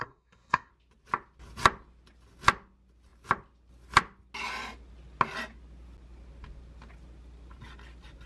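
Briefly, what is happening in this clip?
Chef's knife chopping on a wooden cutting board.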